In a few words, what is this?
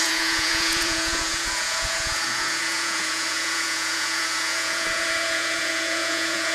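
electric motor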